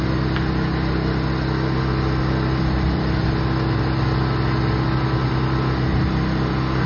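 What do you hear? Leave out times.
Pressure washer engine running steadily at constant speed, with the spray hiss of a 19-inch surface cleaner cleaning concrete.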